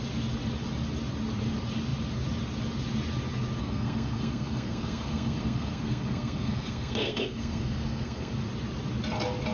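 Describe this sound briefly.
Chili bean paste (doubanjiang) sizzling in hot oil in a carbon-steel wok as a metal ladle stirs it, over the steady low noise of a wok burner.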